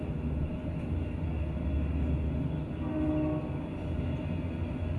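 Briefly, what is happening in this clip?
Low steady rumble.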